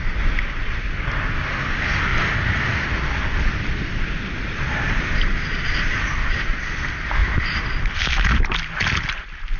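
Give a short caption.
Ocean surf and rushing, splashing water close to the microphone as a surfboard moves through choppy waves, with wind buffeting the microphone and a deep rumble.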